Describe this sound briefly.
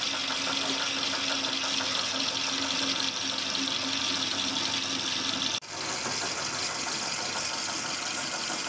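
Motor-driven mini feed-pellet press running steadily under load, pressing feed mash through its die plate into pellets, with a constant mechanical hum and grinding.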